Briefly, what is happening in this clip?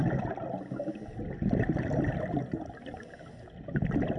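A scuba diver's breathing heard underwater through the camera.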